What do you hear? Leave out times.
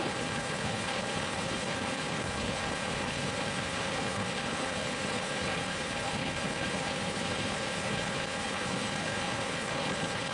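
Steady hiss with a constant electrical hum and a thin steady tone: the background noise of a quiet room recording, with no other sound standing out.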